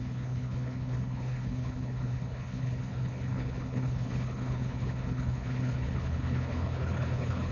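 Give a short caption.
New Holland TX68 Plus combine harvester, with its 310-horsepower Iveco engine, running steadily under load while harvesting barley, together with a tractor running alongside.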